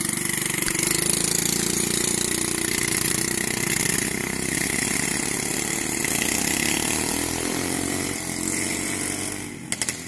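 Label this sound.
ATV engine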